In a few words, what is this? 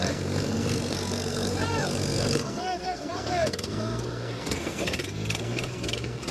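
tractor engine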